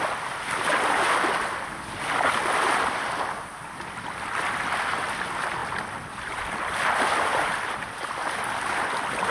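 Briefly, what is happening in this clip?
Small waves gently breaking and washing onto a sandy beach at close range.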